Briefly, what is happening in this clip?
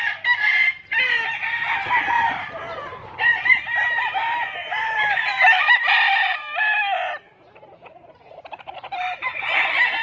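Gamecocks crowing and clucking, their calls overlapping almost without pause.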